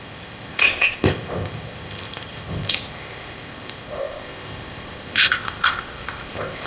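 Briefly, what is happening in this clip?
Scattered sharp clinks and taps on a glass mixing bowl of flour, about nine in all with short ringing, as an egg is cracked into it.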